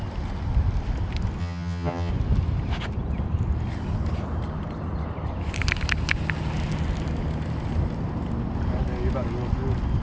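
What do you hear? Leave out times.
Steady low outdoor rumble on the microphone.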